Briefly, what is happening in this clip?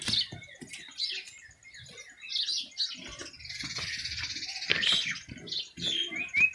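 Birds chirping in many quick, short, high calls throughout, with soft low knocks and rustles underneath.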